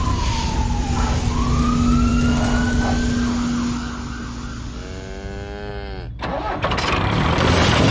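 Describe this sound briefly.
A siren wailing, its pitch slowly rising and falling in long sweeps.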